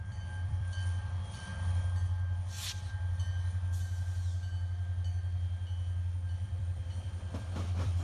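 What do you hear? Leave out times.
Diesel freight locomotives, CN #5281 and #5328, running with a steady low engine rumble as they approach.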